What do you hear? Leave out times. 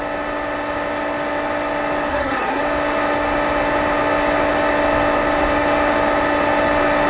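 Pool equipment motor running with a steady hum and fixed whining tones.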